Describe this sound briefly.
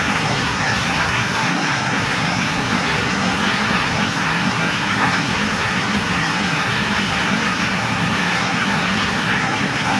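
Engine of a concrete mixing machine with a hoist running steadily under load while it mixes and lifts concrete.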